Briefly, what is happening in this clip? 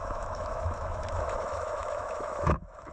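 Underwater sound picked up by a diver's camera on a night spearfishing dive: a steady rush of water with a low rumble and scattered clicks.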